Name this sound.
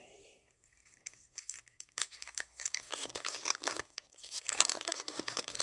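wax paper wrapper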